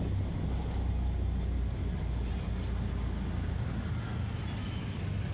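Steady low rumble of a vehicle in motion along a town street, with no clear changes in pitch or level.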